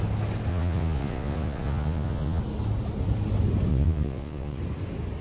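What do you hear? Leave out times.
Evinrude outboard motor running steadily as a small boat motors along, with water rushing past the hull and wind buffeting the microphone.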